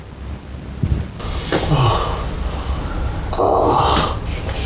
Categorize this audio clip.
Sound effects > Human sounds and actions